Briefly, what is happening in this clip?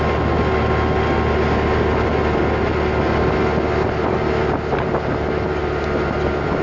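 Freshly rebuilt Mercury 135 hp outboard running at speed while being broken in.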